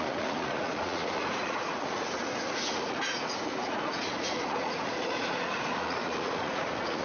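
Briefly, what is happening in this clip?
Freight train cars rolling past at close range.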